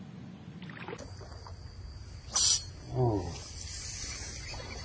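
A short, loud splash-like rush about two and a half seconds in as a snakehead strikes the soft frog lure and is hooked, followed by a brief falling vocal sound.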